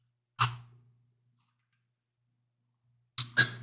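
Short mouth and breath sounds of a person tasting a cocktail: one brief sip sound about half a second in, then two quick breaths or smacks near the end, with near silence in between.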